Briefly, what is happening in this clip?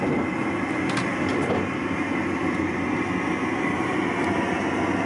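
Steady roar of a propane-fired solder-pot furnace heating soldering coppers, with a few faint clicks as the hand iron works the tin solder on the copper gutter seam.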